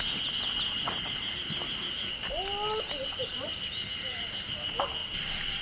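Wild birds calling and chirping in woodland, many short high notes with a few lower curved calls near the middle, over a steady high-pitched drone.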